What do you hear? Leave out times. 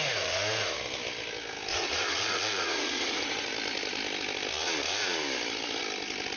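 Stihl MS661 91 cc two-stroke chainsaw bucking Douglas fir logs, its engine climbing and falling in short cuts.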